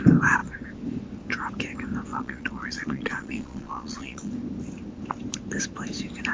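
A man talking quietly, close to a whisper.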